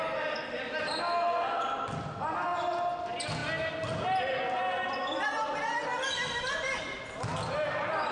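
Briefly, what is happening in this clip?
Basketball game in an echoing sports hall: a ball bouncing on the court, with players and spectators shouting.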